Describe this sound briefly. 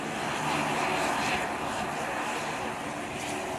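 Twin-engine turboprop airliner taxiing, its engines and propellers running with a steady drone.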